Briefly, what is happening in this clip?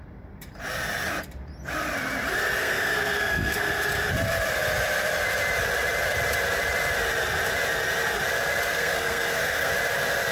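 Cordless Makita drill spinning a hole saw through the plastic wall of a water tank.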